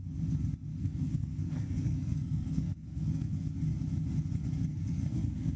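Exhaust of a carbureted 6.0-litre LQ9 V8 running through an X-pipe and Flowmaster Delta Force race mufflers, idling with a deep, choppy, uneven note.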